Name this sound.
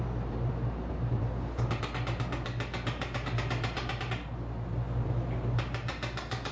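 ratchet wrench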